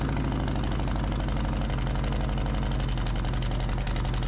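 Harley-Davidson Heritage Classic 114's Milwaukee-Eight 114 V-twin, Stage 2 with a Screamin' Eagle 550 cam, idling steadily through fishtail exhaust pipes.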